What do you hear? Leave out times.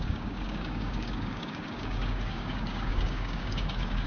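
Steady outdoor background noise with a low rumble and a few faint ticks.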